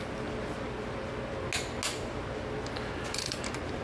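Click-type torque wrench tightening an intake manifold bolt: two sharp clicks about one and a half seconds in, a third of a second apart, as it releases at its set torque, then a brief rattle of the ratchet pawl near the end.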